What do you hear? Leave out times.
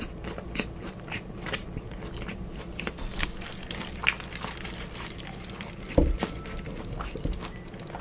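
Close-miked chewing of fried fast food, mainly French fries: wet mouth sounds and many small crunches and clicks.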